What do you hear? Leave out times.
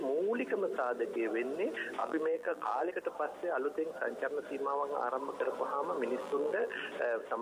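Speech only: a person talking without pause in a broadcast talk, the voice thin and narrow in sound.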